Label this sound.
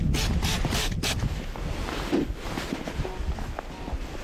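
spray bottle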